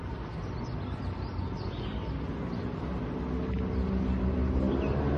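Low engine drone that grows louder over the last couple of seconds, with a few faint bird chirps.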